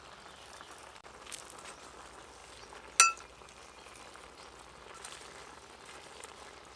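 Broth simmering in a large pan of noodles and vegetables, a steady bubbling hiss. A little over two and a half seconds in, a metal ladle strikes the pan once with a sharp, ringing clink.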